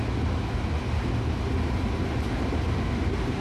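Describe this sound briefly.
Hankyu Kyoto Line train running at speed, heard from inside the carriage: a steady low rumble of the train in motion.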